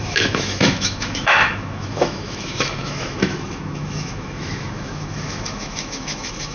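Metal-capped spice shakers being shaken over a steel bowl and set down on a wooden cutting board: a few sharp knocks and clicks, the loudest about one and a half seconds in.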